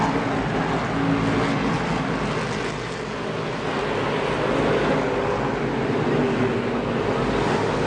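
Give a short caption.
Race car engines running in the pits, a loud steady drone made of several engine notes that shift in pitch.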